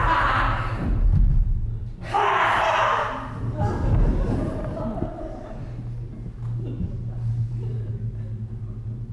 bonn, frongasse, theaterimballsaal, bühnenmusik killer loop - bonn, frongasse, theaterimballsaal, puls und lachen
soundmap nrw - social ambiences - sound in public spaces - in & outdoor nearfield recordings